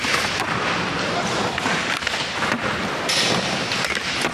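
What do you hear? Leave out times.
Skateboard wheels rolling on smooth concrete with a steady low rumble, broken by a scatter of sharp clacks and knocks from the board.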